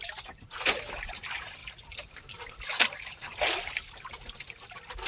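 Small waves lapping and splashing against the wooden hull of an outrigger boat, about four soft slaps spread over a few seconds.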